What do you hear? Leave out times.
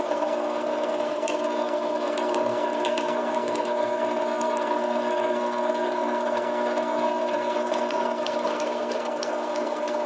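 Metal lathe running steadily, its motor giving a hum of several steady tones, while a tapered drill bit in the tailstock chuck bores through a spinning acrylic pipe-stem blank.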